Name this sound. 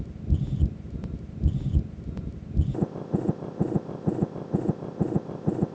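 sound effect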